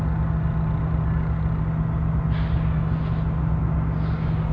Alyth - Bonnybrook - Manchester, Calgary, AB, Canada - Train tracks 2